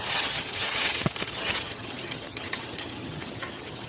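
Pumpkin-flower and mushroom fritters sizzling and crackling as they shallow-fry on a flat griddle, with one sharp click a little over a second in.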